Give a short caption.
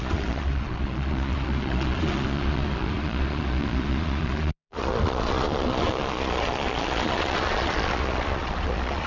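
Sea waves washing on a rocky shore, with wind buffeting the microphone.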